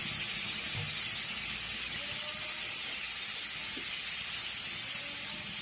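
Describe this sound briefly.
Chopped onions sizzling in hot coconut oil in an aluminium kadai, a steady hiss as they begin to soften.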